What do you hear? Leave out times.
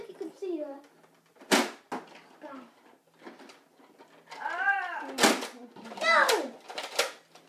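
Young children's high-pitched voices, chattering and calling out in a small room.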